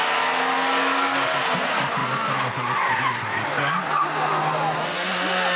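Two-stroke engines of Wartburg and Trabant rally cars running hard through corners, the engine note rising and falling with gear changes and tyres squealing, then one engine held at steady revs near the end.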